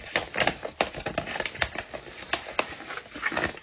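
Brown paper envelopes rustling and crinkling as they are handled and opened, a run of irregular sharp crackles.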